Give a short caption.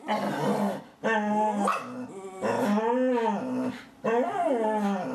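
Dogs whining, long wavering high-pitched cries that overlap, with short breaks between them. It is the dogs' excited whining at an opossum.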